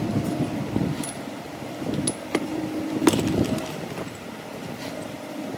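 Scattered light metallic clinks and taps as the clutch assembly of a 100cc motorcycle engine is handled and fitted onto the crankcase shaft, over a low background rumble.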